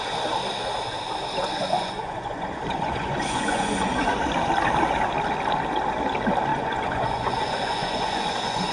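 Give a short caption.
Underwater ambience: a continuous gurgling, bubbling wash of water, with scuba divers' exhaled regulator bubbles.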